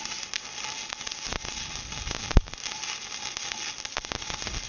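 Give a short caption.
Stick welding on steel: a few scratching taps as the rod strikes the arc.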